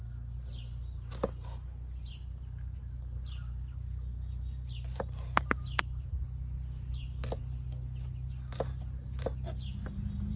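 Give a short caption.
Scattered sharp taps of a chef's knife chopping garlic cloves on a wooden log cutting board, while small birds chirp all around.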